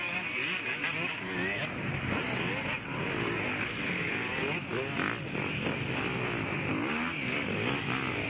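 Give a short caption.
A crowded pack of off-road dirt bike engines idling and revving all at once, many throttles blipping over one another as the riders work through a muddy, congested section.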